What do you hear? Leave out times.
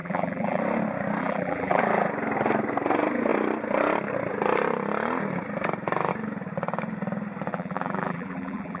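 Classic trials motorcycle engines working up a rocky climb, revs rising and falling as the riders blip the throttle over steps and rocks.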